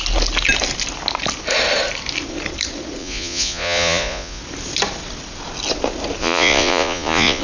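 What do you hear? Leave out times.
Close-miked eating by hand: fingers squishing rice and gravy against a ceramic plate, and a roasted papad snapped and crunched while chewing.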